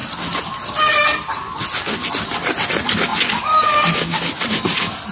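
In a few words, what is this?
animal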